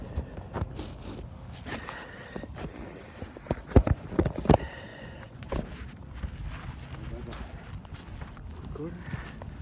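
Close handling noise as boxing gloves are pulled on with a phone held in hand: rustling and fumbling, with a cluster of sharp knocks about three and a half to four and a half seconds in.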